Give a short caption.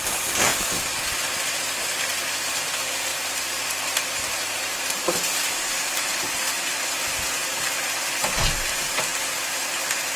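Cabbage and minced beef frying in olive oil in a pan, a steady sizzle.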